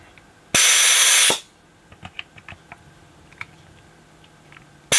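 Vacuum desoldering gun's pump hissing in two bursts, each just under a second and about four seconds apart, as it sucks molten solder from a capacitor's leads on a circuit board. Light clicks between the bursts.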